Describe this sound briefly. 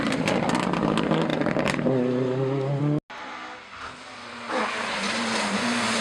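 Rally cars at full throttle on a closed road stage, the engines revving up and falling back through gear changes as they approach and pass. The sound breaks off abruptly several times between joined clips.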